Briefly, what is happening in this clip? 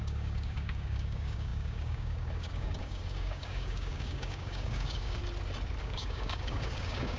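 1953 Ferguson TEF20's 2.1-litre four-cylinder diesel engine running steadily under load while pulling a two-furrow mounted plough, with the rattle and rustle of the plough turning soil close by.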